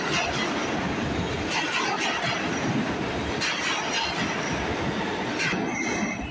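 New York City subway train pulling away into the tunnel: a steady rumble of steel wheels on rail, with sharp clacks as the wheels cross rail joints, dropping off briefly near the end.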